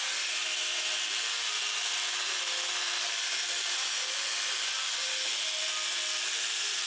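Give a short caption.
Corded electric dog grooming clippers running steadily as they are drawn through a cocker spaniel's coat: a constant motor hum over a hiss, its pitch sagging briefly a couple of times as the blades meet the hair.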